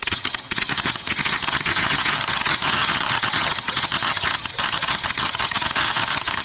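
Two Bombs Away firework fountains from Snake Bite Fireworks spraying sparks with a dense, rapid crackle of many small pops. The crackle stops about a second before the end, leaving a few last pops.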